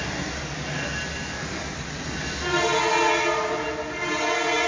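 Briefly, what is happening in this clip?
The decorated boxcars of a freight train rolling past close by with a steady low rumble.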